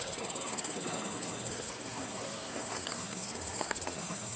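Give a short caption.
Insects trilling in a steady, high-pitched chorus of fast pulses, unbroken throughout.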